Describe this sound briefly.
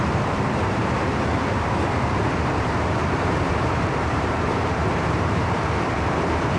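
Steady rushing rolling noise of a locomotive-hauled Interregio-Express train running at speed, made up of former Interregio coaches behind a Siemens ES64U2 Taurus electric locomotive.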